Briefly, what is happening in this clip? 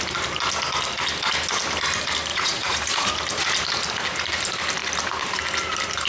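Miniature schnauzer eating wet raw food from a stainless steel bowl.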